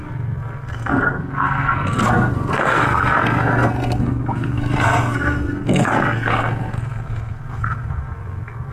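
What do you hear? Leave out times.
Sea water splashing and gurgling against the hull of a small outrigger boat, over a steady low hum, with a few sharp knocks.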